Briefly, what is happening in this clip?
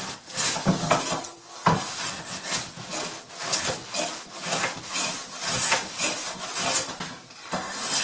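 Hand plane taking fine shavings off the edge of a maple board in repeated strokes, a scraping hiss on each pass, cleaning off table-saw burn marks.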